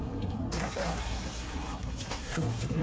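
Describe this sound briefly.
Water sloshing and splashing around a kayak as it is paddled through a concrete culvert, with a few sharper splashes from the paddle strokes.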